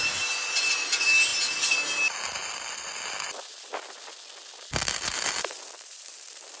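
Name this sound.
angle grinder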